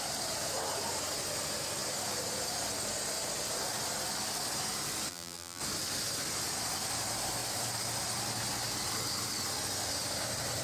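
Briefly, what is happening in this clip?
Garden hose with a hose-end sprayer spraying a steady hiss of water onto a peach tree's leaves.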